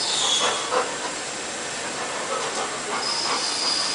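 Golden retriever whining faintly: a short high falling whine near the start and a long, steady high whine near the end, with soft breathing and mouth noises in between.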